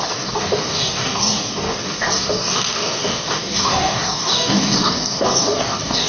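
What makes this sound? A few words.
dog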